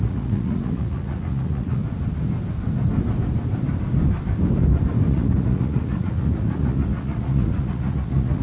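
Steam locomotive working under power as it approaches along the line, heard as a continuous low, uneven rumble.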